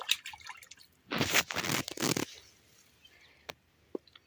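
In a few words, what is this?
water splashing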